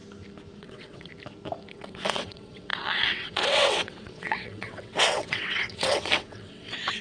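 Pug puppy chewing and licking a small treat, in irregular bites over several seconds, loudest about three and a half seconds in.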